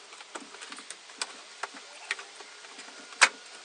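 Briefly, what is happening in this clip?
Scattered plastic clicks and knocks from an NB Mazda MX-5's dashboard and its HVAC connectors as it is unplugged and worked free by hand.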